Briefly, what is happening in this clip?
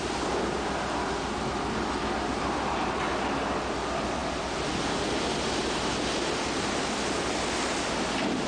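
Rough sea surging against and washing over the steel deck of a jack-up drilling rig: a loud, steady rush of churning water, with a few brief louder splashes.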